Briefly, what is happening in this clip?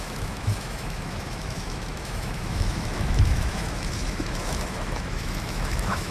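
Steady sizzling hiss of pineapple slices and cured meat frying in a pan over a campfire, with scattered fire crackles and a few light knocks of a knife and bread on a wooden board.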